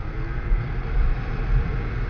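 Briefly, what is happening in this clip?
A Peugeot Vivacity 50cc scooter's engine running on the road, its variator and rollers modified to lift the speed restriction, with wind rumbling on the microphone.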